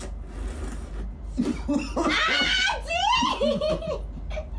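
Coughing and laughing over a mouthful of extra-spicy instant noodles, with a burst of loud, high-pitched laughter from about one and a half to four seconds in.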